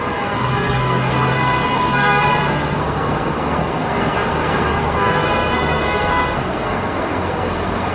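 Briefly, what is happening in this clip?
Vehicle horn sounding two long, steady blasts over city traffic noise.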